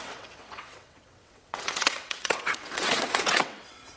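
White packing paper crinkling and crumpling as a part is unwrapped and lifted out of a cardboard box. It trails off in the first second, pauses briefly, then comes back denser for about two seconds.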